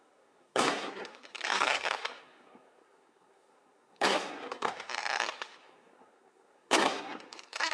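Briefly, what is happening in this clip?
Aerial firework shells bursting.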